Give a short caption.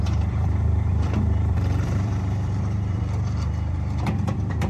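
Small engine of a compact skid steer loader running steadily, with scattered clanks and clicks.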